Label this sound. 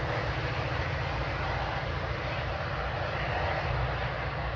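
locomotive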